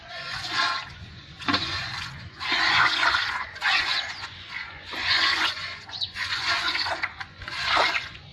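Hand-milking: streams of milk squirting from the teats into a metal bucket that already holds some milk, in short spurts about once a second.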